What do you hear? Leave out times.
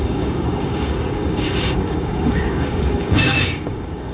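A large 50 mm wrench worked on the drive-shaft nut at the differential, with a steady low background rumble.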